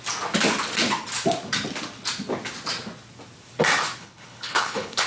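Kittens leaping and landing on a hardwood floor: irregular light thumps and scrabbling of paws, with one louder landing thump a little past halfway.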